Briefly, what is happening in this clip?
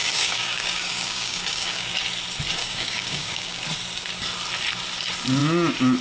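Gravy, beef and frozen peas and corn sizzling in a hot number 8 cast iron skillet, stirred with a wooden spatula. The spatula scrapes and taps against the pan now and then.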